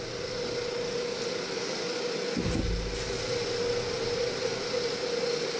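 Bridgeport milling machine running with a fly cutter in the spindle, giving a steady pitched hum over an even whir. A short low thump comes about two and a half seconds in.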